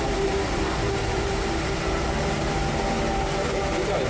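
Steady room noise: an even hum and hiss with a few faint held tones.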